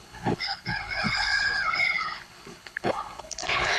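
A faint, drawn-out animal call in the background, lasting about a second and a half from just under a second in; otherwise near silence with a few faint clicks near the end.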